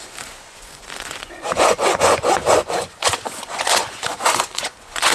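Small hand saw cutting through a dead branch, in quick back-and-forth rasping strokes about three a second, starting about one and a half seconds in.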